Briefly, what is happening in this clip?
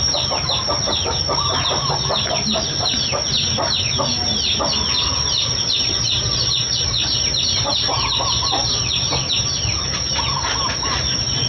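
Outdoor birdsong: many small birds chirping rapidly and without pause.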